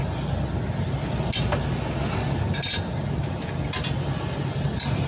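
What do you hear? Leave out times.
Sharp metallic clicks and clinks of a wrench on the clutch pressure-plate bolts as they are tightened, coming in small irregular clusters, over a steady low hum.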